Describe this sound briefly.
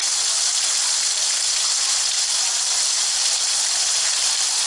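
Rainwater pouring off an overflowing gutter and splashing onto a metal electrical cabinet and the pavement, making a steady splashing hiss. The uploader thinks the gutter above the cabinet is blocked.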